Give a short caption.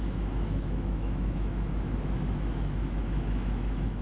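A steady low rumble and hum with no breaks in it.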